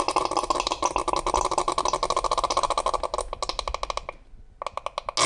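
A rapid clicking rattle that slows and fades out over about five seconds, followed by a short loud burst of noise near the end.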